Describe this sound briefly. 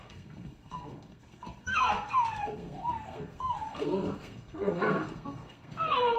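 Labrador–Saint Bernard cross puppies whining and yipping while they play-fight, in short calls that slide down in pitch.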